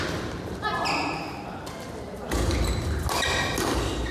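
Badminton rally on an indoor court: shoe squeaks and footfalls on the court floor, with a sharp racket-on-shuttlecock hit a little past three seconds in, echoing in a large hall.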